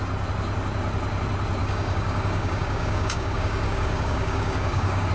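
A 2007 Mack Granite dump truck's Mack diesel engine idling steadily, heard from inside the cab, with a single faint click about three seconds in.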